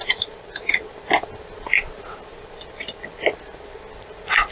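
Sparse, faint metallic clicks and taps of screws being hand-tightened with a small key, clamping steel plates, with a couple of louder clicks near the end. A faint steady hum runs underneath.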